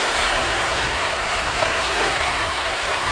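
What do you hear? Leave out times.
Small sea waves breaking and washing up a sand beach.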